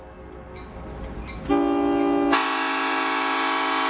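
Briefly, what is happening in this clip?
Nathan M5 air horn on an EMD F7 locomotive sounding a sequence of blasts for a grade crossing: two long, two short.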